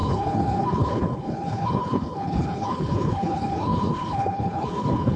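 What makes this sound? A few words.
siren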